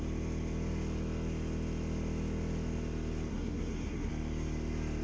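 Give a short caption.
CFMoto CForce 550 ATV's single-cylinder engine running under load on a rough dirt trail.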